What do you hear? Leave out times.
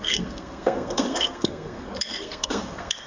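A metal spoon clinking and scraping against a bowl as food is scooped and cut, with many short, irregular clinks.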